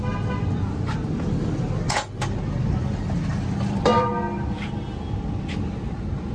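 Steady rumble of street traffic with car horns tooting twice, once near the start and again a little past the middle. A few sharp metal clanks come around the middle, from a steel bowl knocking on the chickpea pot.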